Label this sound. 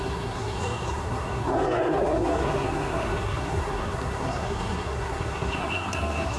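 train horn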